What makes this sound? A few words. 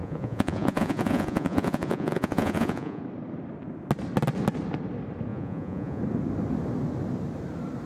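fireworks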